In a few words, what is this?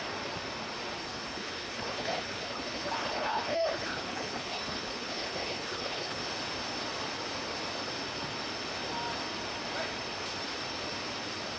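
voices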